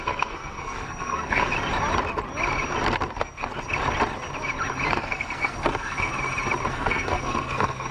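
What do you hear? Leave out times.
Axial SCX10 1/10-scale RC rock crawler driving over a rocky dirt trail, heard from a camera on its body: its electric motor and gear train running with a steady high whine, over the rattle and crunch of the drivetrain and tyres on gravel and rock.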